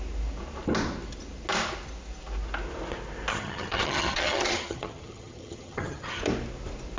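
Small brass-wire necklace elements clinking against one another and tapping on the tabletop as they are handled and threaded onto a cord: irregular light clicks with some handling rustle.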